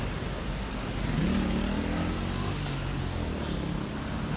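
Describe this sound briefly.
City street traffic: cars passing in a steady rumble.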